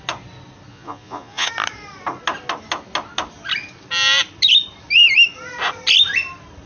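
Javan myna singing: a quick run of sharp chipping notes, then a harsh rasping note about four seconds in, followed by loud whistled notes that glide up and down.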